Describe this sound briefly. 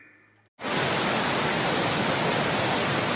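Heavy downpour.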